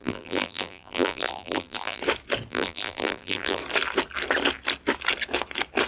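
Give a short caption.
Close-miked eating.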